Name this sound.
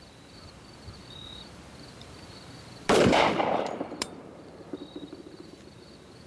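pistol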